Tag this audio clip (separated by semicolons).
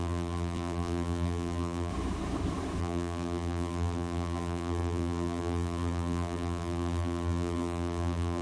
intake; sewer; surge; water; well